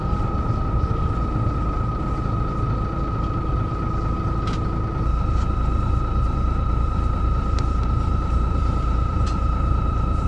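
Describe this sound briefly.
Mercedes-Benz O407 city bus under way.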